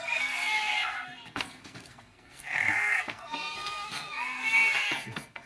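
A sheep bleating loudly several times, long wavering calls, as it is manhandled up onto a cargo bed, with a few sharp knocks between the bleats.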